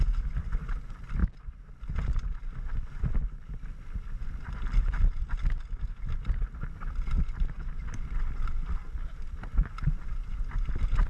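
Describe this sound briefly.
Wind rumbling on a rider-mounted camera's microphone during a mountain-bike descent of a dirt trail, with tyre noise and the rattle and knock of the bike over bumps.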